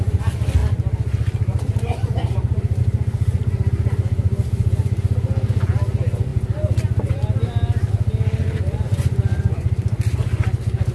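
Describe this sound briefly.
A steady low motor rumble, like an engine idling close by, runs throughout under faint background voices.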